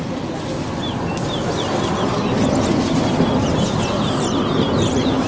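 Caged towa-towa finches singing: a quick run of short, high whistled notes repeating over and over, over steady background noise.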